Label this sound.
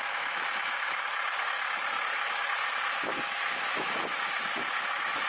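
tractor engine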